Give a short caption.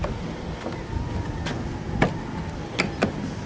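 Scattered light clicks and knocks at irregular intervals.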